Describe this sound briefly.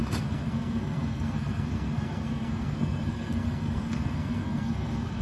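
Steady whir of a kitchen fan motor with the faint sizzle of sauce simmering in a wok.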